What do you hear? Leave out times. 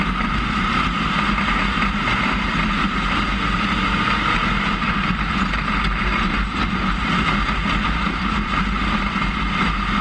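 IMCA Sportmod dirt-track race car's V8 engine running hard at speed, heard from inside the cockpit: a loud, steady drone that barely changes in pitch.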